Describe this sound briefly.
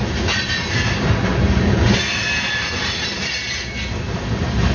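Freight train of CSX open-top hopper cars rolling past: a steady rumble of steel wheels on rail with faint high wheel squeal.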